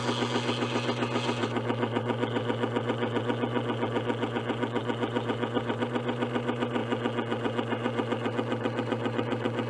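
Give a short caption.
Refrigerator water inlet valve buzzing with a steady low hum and fast, even pulsing as it fills the ice maker tray with water.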